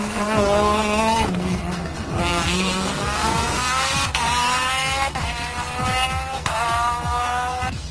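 Rally car engine under hard acceleration. The revs climb and drop sharply at each upshift, with three quick gear changes in the second half.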